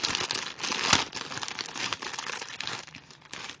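Thin clear plastic bag crinkling as hands open it and rummage through the paper cards and stamps inside. It is busiest in the first second and a half, with one sharp crackle about a second in, then quieter handling.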